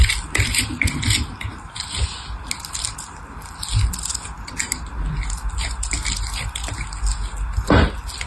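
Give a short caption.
Bar of soap grated on a small handheld metal grater.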